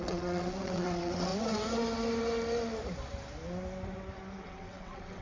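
Electric RC speedboat on a 6S battery running fast across choppy water. Its motor whine steps up in pitch about one and a half seconds in, drops away briefly a little past halfway as the throttle eases, then picks up again.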